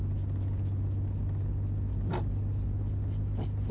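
Car driving, heard from inside the cabin: a loud, steady low rumble of road noise, with a few short knocks about two seconds in and again near the end.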